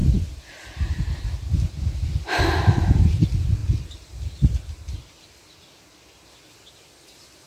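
Wind buffeting the phone's microphone in uneven gusts, dying away about five seconds in. A brief rough noise cuts through about two and a half seconds in.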